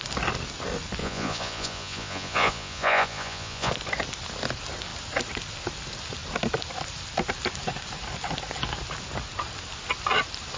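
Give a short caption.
Food sizzling in a frying pan over a small wood-burning stove, with a steady hiss full of small crackles.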